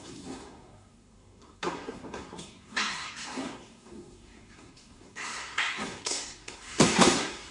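Irregular scraping and clattering handling noises as a long screwdriver is worked at the casing of a Soprano laser machine. The loudest comes about seven seconds in.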